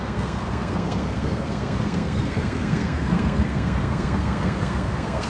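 Steady low rumble of street traffic, growing a little louder toward the middle.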